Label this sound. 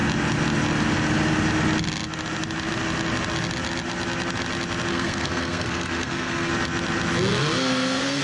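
snowmobile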